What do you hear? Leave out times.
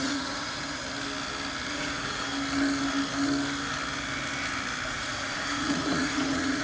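Stick (immersion) blender running in a plastic pitcher of cold process soap batter, mixing oils and lye water to emulsion.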